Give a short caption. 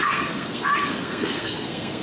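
Birds calling faintly, short calls coming in small groups with a few higher chirps between them, over a steady low hiss.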